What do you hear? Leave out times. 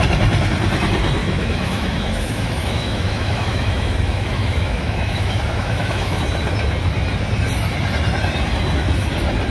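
Double-stack intermodal container cars rolling past on the rails: a steady, loud rumble of steel wheels on track with scattered clicks and clatter.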